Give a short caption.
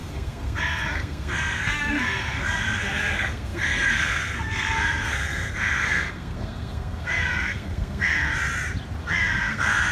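Crows cawing.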